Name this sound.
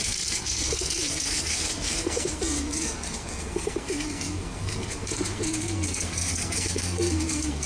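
dove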